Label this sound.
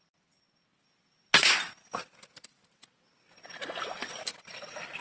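gunshot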